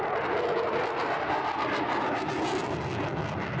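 Jet noise from an F-16D Fighting Falcon's General Electric F110 turbofan as the fighter flies a display manoeuvre overhead: a loud, steady rush with a crackling edge that comes in about a second in.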